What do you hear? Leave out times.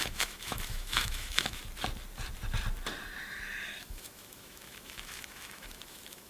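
Kitchen knife sawing through cling film and a soft bread-and-cream cake: plastic wrap crinkling and tearing, with sharp clicks and low knocks of the blade on the wooden cutting board.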